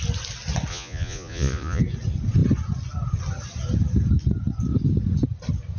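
Wet concrete mix poured from a bucket into a hole in a concrete floor, sloshing and splashing as it fills the hole, over an irregular low rumble.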